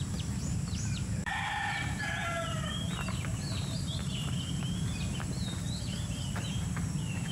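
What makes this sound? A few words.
rooster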